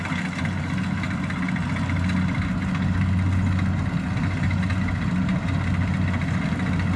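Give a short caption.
Kubota DC70 combine harvester running steadily while cutting and threshing rice: a constant diesel engine drone under the broad whir of the header and threshing machinery.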